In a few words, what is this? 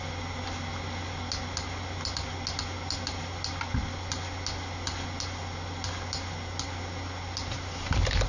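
computer clicks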